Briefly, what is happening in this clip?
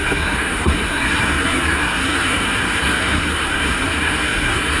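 Wind buffeting the microphone of a camera on a road bicycle coasting fast downhill. Small knocks from bumps in the road come at scattered moments.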